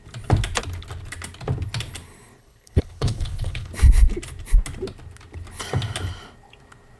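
Typing on a computer keyboard: rapid keystroke clicks in quick bursts, with a couple of heavier thuds around the middle.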